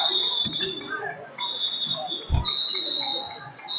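A wrestling referee's whistle: several long, steady, high blasts of about a second each, over crowd chatter in a gym. A dull thump sounds about halfway through.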